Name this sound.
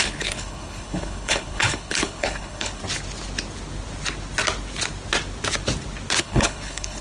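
playing cards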